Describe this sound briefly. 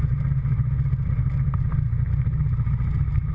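Utility ATV engine running steadily while riding, a constant low hum with no change in revs.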